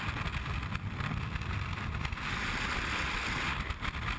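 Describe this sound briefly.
Freefall wind rushing over a body-worn camera's microphone.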